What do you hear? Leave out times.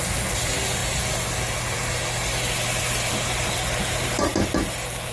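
Spinach sizzling in oil in a stainless steel sauté pan as it is turned with a spatula.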